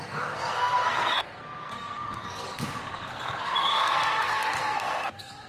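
Live sound of an indoor volleyball rally: players calling and shouting, with sharp ball hits echoing around the gym. The sound cuts off abruptly twice where one rally clip changes to the next.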